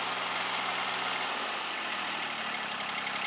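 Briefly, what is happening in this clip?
Diesel engine of a Simplicity Legacy XL compact loader-backhoe tractor running steadily at idle.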